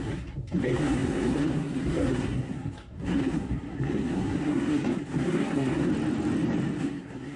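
Upturned plastic mixing bowls slid and shuffled across a tabletop, giving a steady scraping rumble in several long passes with short breaks about a second, three, and five and a half seconds in.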